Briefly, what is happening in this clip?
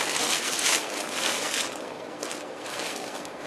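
Clear plastic bag wrapping a small tabletop reflector telescope crinkling and rustling in irregular bursts as it is handled.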